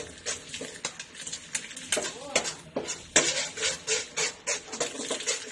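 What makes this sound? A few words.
frying egg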